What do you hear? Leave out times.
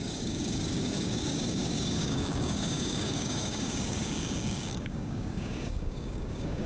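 Steady, loud wind noise buffeting the microphone, over the rush of surf breaking on the beach.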